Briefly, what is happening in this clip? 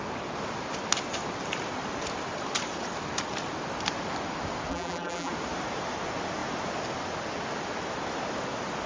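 Steady rushing noise of a rain-swollen river in flood.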